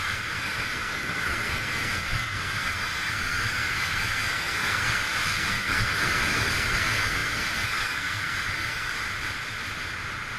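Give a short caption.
Skis sliding and carving over packed piste snow, a steady hiss.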